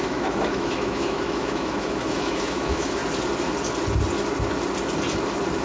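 Eggs frying in oil in a pan, a steady sizzle, with a few light knocks of a spatula against the pan.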